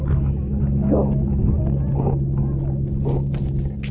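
Bernese mountain dog growling low and steadily in a tug-of-war over a stick, heard close up from a camera strapped to the dog. The growl breaks off briefly about halfway through, and a few short higher noises and clicks sound over it.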